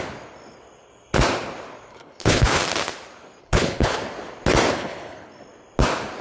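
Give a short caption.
A Cutting Edge Diamondback 16-shot fireworks cake firing.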